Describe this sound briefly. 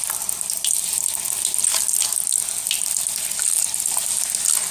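A wet washcloth scrubbing and wiping rust stains from around a sink drain, making irregular small wet clicks.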